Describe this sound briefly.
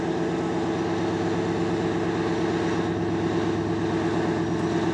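Lxd2 narrow-gauge diesel locomotive's engine running hard under load as it struggles for grip on wet rails hauling a train of wagons.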